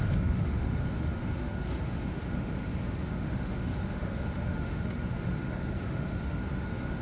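Steady low rumbling background noise with a faint, thin steady whine above it, and a few faint clicks.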